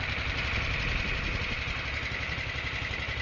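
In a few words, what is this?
boat engine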